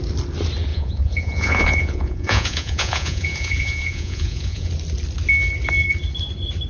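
A hunting dog's beeper collar sounding short, steady high beeps about every two seconds, shifting to a higher-pitched beep near the end, over a low rumble and rustling brush. A sharp click about two seconds in.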